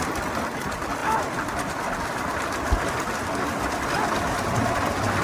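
Bullock carts racing along a tarmac road: a steady rushing rumble of cart wheels and hooves, with a few short high calls.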